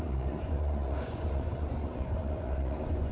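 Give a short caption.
Steady deep rumble with a faint constant hum above it.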